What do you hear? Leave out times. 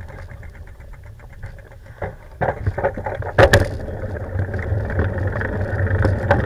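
Steady rumble of a bicycle being ridden, tyre and wind noise picked up by a camera mounted on the bike.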